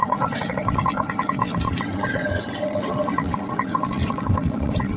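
Yamaha RX100's two-stroke single-cylinder engine running steadily under way, with tyre noise on a wet, muddy dirt road.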